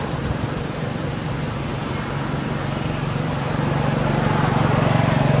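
A motor vehicle engine running steadily in the background, its low hum growing louder about three and a half seconds in.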